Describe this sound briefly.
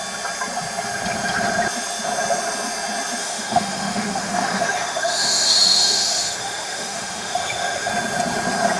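Scuba diver breathing through a regulator underwater.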